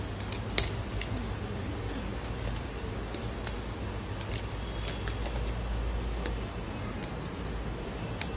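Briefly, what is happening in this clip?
Dry multani mitti (fuller's earth) clay slabs snapped and crumbled by hand: scattered sharp cracks and crunches at irregular intervals.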